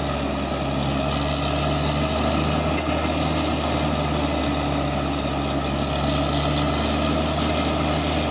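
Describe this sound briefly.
Truck-mounted borewell drilling rig running steadily under load as it drills, a constant heavy engine drone.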